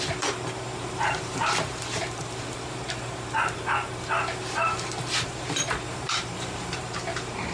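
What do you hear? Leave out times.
A dog barking and yipping in short, repeated bursts.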